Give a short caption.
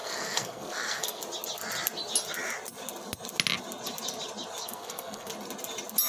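Crows cawing in two short runs of evenly spaced caws over a steady outdoor background noise, with a few sharp clicks of brass jaw-harp parts being handled.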